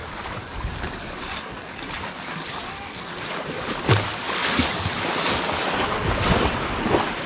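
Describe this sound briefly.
Sea water washing and lapping at the shore, with wind noise on the microphone.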